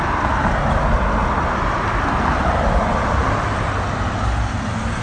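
Steady rushing noise of road traffic going by, over a low rumble; it swells a little in the middle and eases towards the end.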